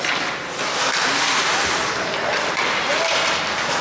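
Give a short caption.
Ice hockey game play: sharp knocks of sticks, puck and boards all through, with players shouting.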